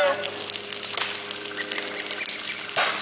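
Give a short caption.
A homemade creamer cannon firing.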